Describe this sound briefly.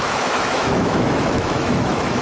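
Thunderstorm with heavy rain and wind making a dense, steady roar.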